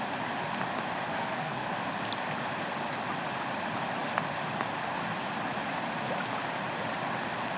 Mousebank Rd, Lanark, UK - Water Ferrics Recording 001: Mouse Water Drizzle
3-channel recording with a stereo pair of DPA 4060s and an Aquarian Audio H2a hydrophone into a Sound Devices MixPre-3.